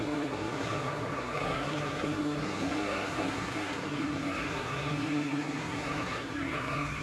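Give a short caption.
Philips SmartPro Active robot vacuum cleaner running, a steady whirring hum from its suction fan and brush motors as it moves and its side brushes sweep the tile floor.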